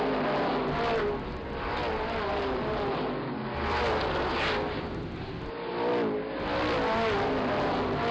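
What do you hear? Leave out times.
A Land Rover Defender's engine under hard acceleration, its pitch climbing repeatedly and dropping back at each gear change, over loud road and wind noise.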